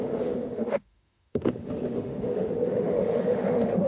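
Fingernails scratching steadily over the bowl of an upturned pink stemmed cup, close to the microphone. The scratching stops for about half a second, about a second in, then starts again.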